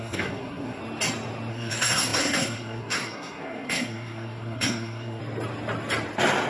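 PET preform injection molding machine running through its cycle as the mold opens: a steady low hum with repeated metallic clanks and clicks, a quick run of light clinks about one and a half seconds in, and a short hiss-like rush about six seconds in.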